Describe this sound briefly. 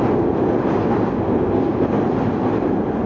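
Running noise inside a JR East 209 series electric train car at speed.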